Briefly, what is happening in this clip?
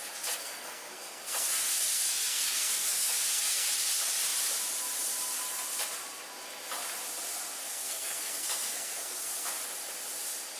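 ET 22R6 automatic cup filling and sealing machine running.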